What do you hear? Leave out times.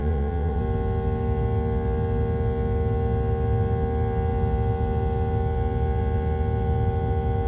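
Boeing 737-800's CFM56-7B turbofan engines at climb power, heard inside the cabin over the wing after takeoff: a steady, loud drone with a low rumble and several held tones, the strongest a hum.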